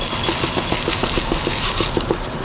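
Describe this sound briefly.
Dry oats poured from a paper bowl into a glass mason jar.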